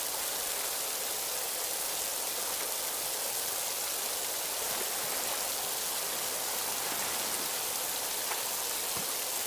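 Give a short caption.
A thin waterfall dropping through a narrow rock cleft into a pool: a steady, even hiss of falling and splashing water.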